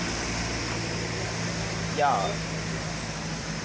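A steady low mechanical hum over an even hiss, from a motor or machine running without change; a man's voice says one short word about two seconds in.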